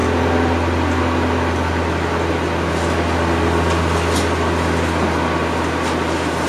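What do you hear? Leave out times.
A steady low hum, like a running appliance or fan, with a few faint light clicks scattered through it.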